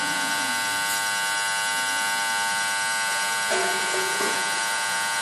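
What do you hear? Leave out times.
Steady electrical hum and buzz, a dense stack of unchanging tones.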